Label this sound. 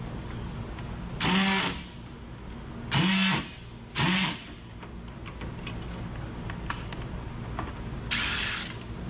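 drill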